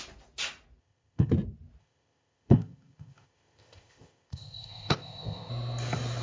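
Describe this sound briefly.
Scattered light taps and a few sharper knocks of food and utensils being handled on a wooden cutting board.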